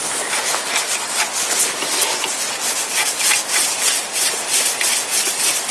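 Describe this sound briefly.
Socket wrench on a long extension loosening a 10 mm bolt on the oil pump intake pipe of a Toyota VVT-i engine. Scattered small metallic clicks and rubbing over a steady hiss.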